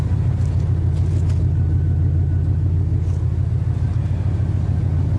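A 1986 Chevy K-10 pickup's engine idling, heard at the tailpipe of its 2.5-inch stainless steel exhaust with resonators: a low, even exhaust rumble.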